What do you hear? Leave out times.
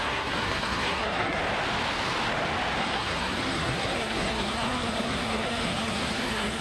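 DJI F550 hexacopter's six brushless motors and propellers running in flight, heard from the camera on board: a steady hum with a held tone.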